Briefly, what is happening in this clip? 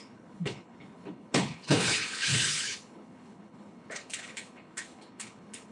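Irregular clicks, knocks and rattles of metal track-lighting parts being handled and worked loose from the ceiling.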